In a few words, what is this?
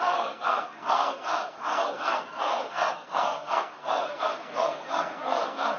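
crowd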